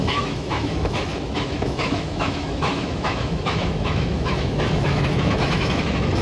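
Passenger carriages rolling past, their steel wheels clicking over rail joints at a quick, even beat over a steady rumble; the clicks grow fainter over the last couple of seconds.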